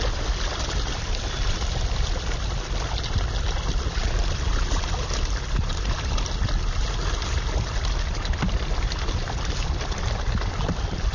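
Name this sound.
fish splashing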